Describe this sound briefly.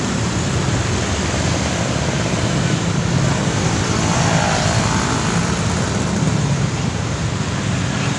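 Steady road traffic: cars and motorcycles driving past, a continuous mix of engines and tyre noise.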